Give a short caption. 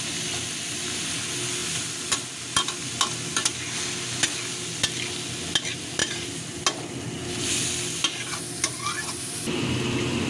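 Shredded chicken and sliced onions sizzling in hot oil in a stainless steel wok while a spatula stirs them, scraping and clicking against the pan many times.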